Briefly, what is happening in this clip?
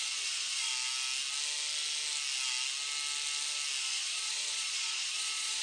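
K'nex ride's electric motor and plastic gears running hard, a continuous whirring rattle with a hum whose pitch wavers up and down in a steady cycle as the spinning arm goes round.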